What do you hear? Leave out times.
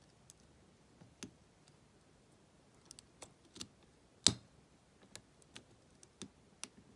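Lock pick working the pin tumblers of a Lockwood 120N 50 mm brass padlock: small sharp metallic clicks at irregular intervals.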